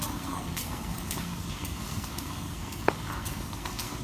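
Footsteps on a paved path, about two a second, with faint voices in the background and one sharp click about three seconds in.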